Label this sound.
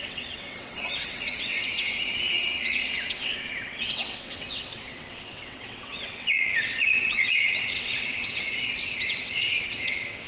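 bird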